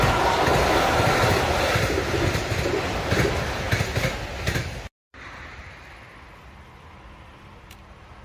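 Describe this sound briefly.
Freight train of container wagons passing close by: a steady rumble and clatter of wheels on the rails.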